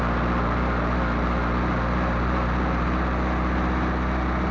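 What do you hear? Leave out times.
Massey Ferguson 185 tractor's four-cylinder Perkins diesel engine running at a steady speed as the tractor drives along, heard loud from the driver's seat.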